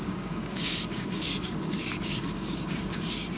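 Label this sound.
ice scraper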